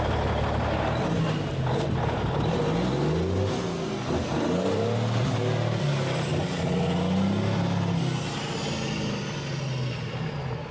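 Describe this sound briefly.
Cummins N14 inline-six turbo diesel of a 1999 Freightliner FLD120 semi truck running.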